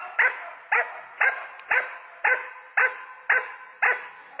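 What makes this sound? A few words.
dog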